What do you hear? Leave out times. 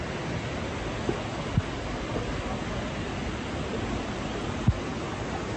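Steady rush of a waterfall's cascading water.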